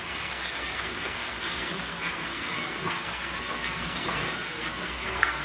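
Steady background hiss of room noise, with a few faint light clicks and taps.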